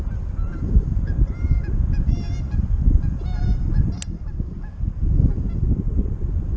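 Geese honking, a series of short calls between about half a second and three and a half seconds in, over a steady low rumble. A single sharp click comes about four seconds in.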